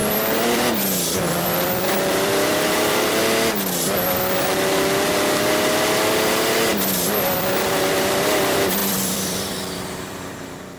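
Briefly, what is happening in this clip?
Mercedes OM606 straight-six turbo-diesel in a BMW E28 accelerating hard through the gears.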